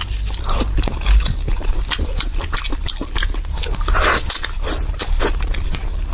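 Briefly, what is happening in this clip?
Close-miked eating of glazed roast meat on the bone: wet chewing, biting and mouth smacks, with many small irregular clicks and crackles as the meat is pulled apart.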